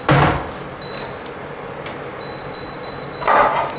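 A chef's knife chopping through green beans onto a wooden chopping board: two sharp knocks about three seconds apart, the second one louder.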